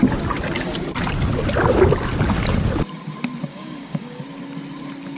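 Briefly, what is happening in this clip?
Kayak paddling heard close on a head-mounted action camera: water sloshing and dripping from the paddle strokes and scattered knocks of the paddle against the plastic hull.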